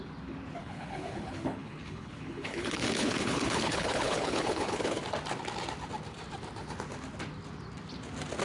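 Pigeons cooing, with a loud burst of splashing and wing-flapping from about two and a half seconds in that lasts a couple of seconds as the birds bathe in a shallow water tray, and a shorter flurry near the end.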